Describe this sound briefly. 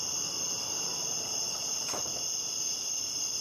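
Crickets chirping steadily in a high, even trill, over a soft low rushing noise that swells and eases through the first two-thirds.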